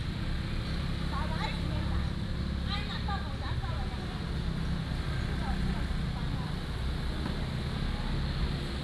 北鎮廟, Jincheng Township - In the square
In the square in front of the temple, Traffic Sound